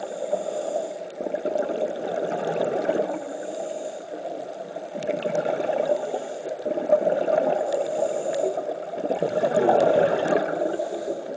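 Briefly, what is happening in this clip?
Scuba diver breathing through a regulator underwater.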